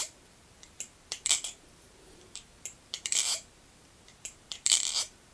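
Balisong (butterfly knife) being flipped by hand: about four quick metallic clattering flurries of the handles swinging and clacking on their pivots, with a few single clicks between them. This is the sound of bushings freshly oiled and worked in, which sounds really good.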